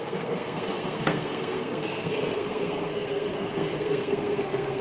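Steady machine hum over a low rumble, its main tone sinking slowly in pitch, with a faint click about a second in.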